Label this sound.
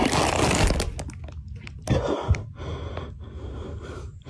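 handling noise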